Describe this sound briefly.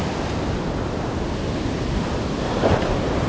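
Ocean surf breaking and washing against a rocky shore, with wind buffeting the microphone. The sound shifts abruptly a few times.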